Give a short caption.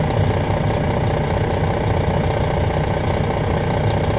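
Detroit Diesel Series 60 inline-six diesel of a 2001 MCI D4000 coach idling steadily, heard from a seat at the back of the bus, with an even low rumble that does not change.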